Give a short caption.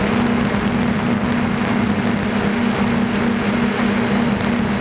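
DJI Flamewheel 450 quadcopter's brushless motors and propellers buzzing steadily, heard from a camera mounted on the airframe, over a rushing hiss.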